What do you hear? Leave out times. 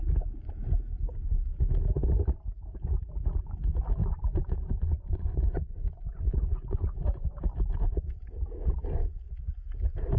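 Underwater sound through a GoPro's waterproof housing: a muffled, fluctuating low rumble of moving water, with many small clicks and gurgles throughout.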